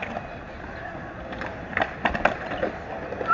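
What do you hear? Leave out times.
Skateboard wheels rolling steadily, broken by several sharp clacks and slaps of the board striking the ground.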